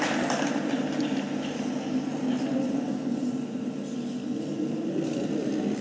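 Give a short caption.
Ice rink ambience: a steady hum with indistinct voices.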